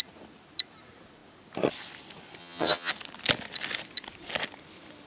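Terra-P radiation dosimeter giving short, high chirping clicks, one for each particle detected: a few near the start and a couple near the end, sparse at a weak reading of about 1 µSv/h. Between about one and a half and four and a half seconds in, loose stones crunch and clatter as they are handled.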